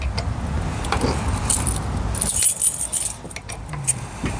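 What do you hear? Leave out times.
Light metallic jingling and clinking in several short bursts.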